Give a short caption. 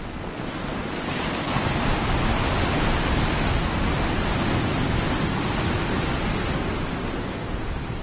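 Pacific Ocean surf breaking and washing over a beach of smooth volcanic boulders.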